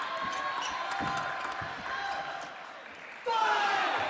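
Table tennis ball being struck back and forth in a rally, a series of sharp clicks off the bats and table over a murmur of voices in the hall. The rally ends, and about three and a half seconds in a loud voice breaks out as the point is won.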